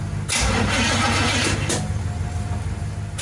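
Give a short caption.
Small-block Chevy 350 V8 in a 1936 Chevrolet coupe cranking over on the starter in the cold without catching.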